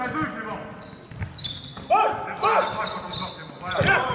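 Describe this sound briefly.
A basketball bouncing on a wooden gym court during play, with players' and spectators' voices throughout, echoing in the large hall.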